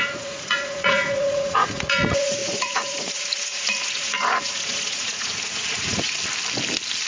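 Sliced red onions sizzling in hot oil in a large pan, stirred with a slotted spoon; a steady frying hiss that sets in about two seconds in. Before that come a few ringing metallic clinks of steel bowls and utensils.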